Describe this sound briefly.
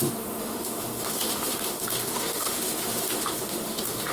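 Thick homemade Alfredo sauce being poured from a saucepan into a crock pot, with faint clicks and scrapes of a spoon against the pan.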